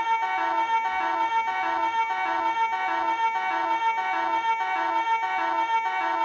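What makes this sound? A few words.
electric guitar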